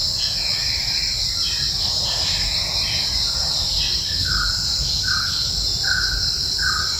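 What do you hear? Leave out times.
Steady, high-pitched forest insect chorus.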